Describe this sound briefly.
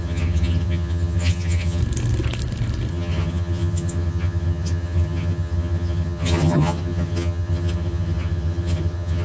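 Thin stream of tap water trickling into a bathroom sink, with small drips, splashes and ticks as a kitten laps at and paws the stream.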